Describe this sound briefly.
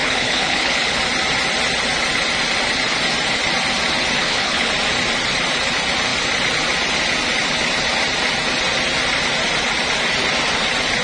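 Sawmill band saw running steadily and ripping a teak log lengthwise, a continuous mechanical noise with a steady high whine.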